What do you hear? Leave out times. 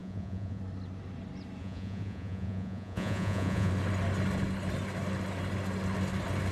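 Kubota DC-70 combine harvester's diesel engine running steadily with a low hum.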